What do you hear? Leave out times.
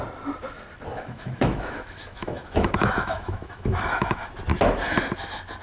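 A young woman panting hard and fast in fright, her breaths broken by a few sharp thumps and bumps of movement.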